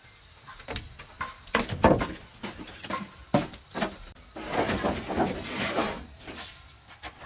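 Sawn wooden boards knocking and sliding against each other and the plank floor as they are handled and stacked: scattered sharp knocks, with a longer stretch of scraping about four and a half seconds in.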